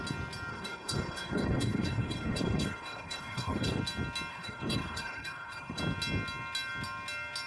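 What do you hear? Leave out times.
Railroad grade crossing bell ringing in rapid, evenly spaced strikes while the crossing signals are active. Low rumbles swell and fade several times underneath it.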